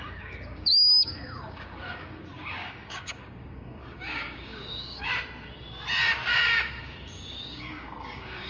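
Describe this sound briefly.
Parrots calling: a run of clear whistles that glide up and down, mixed with short harsh squawks.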